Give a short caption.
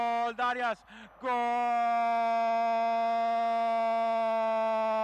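A radio football commentator's long, drawn-out goal cry, held loudly on one pitch.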